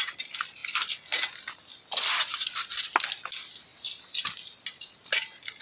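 Footsteps over rocks and dry leaves, with irregular crunches, scrapes and light clinks.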